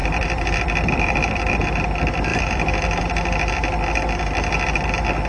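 Diesel-electric locomotive engine running steadily as the train rolls along the track, heard close up from the front of the locomotive, with the hum of the wheels on the rails mixed in.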